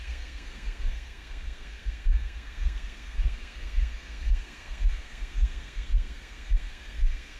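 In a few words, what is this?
footsteps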